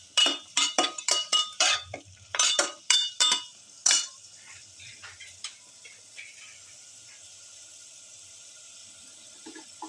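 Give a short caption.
A perforated steel spatula scraping and clinking against a metal pot as chunks of lamb in thick gravy are stirred, in quick irregular strokes.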